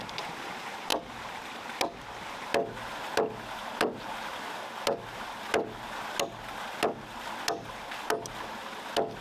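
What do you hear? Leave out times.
Axe chopping into a peeled log to cut out a joint notch.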